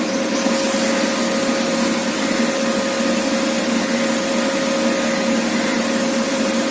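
Steady background hiss with a faint constant hum, unchanging throughout: room tone with no distinct event.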